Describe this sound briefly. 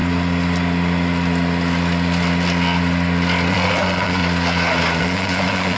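Ventrac compact tractor's engine running steadily with its front rough-cut mower deck spinning, chopping through multiflora rose brush.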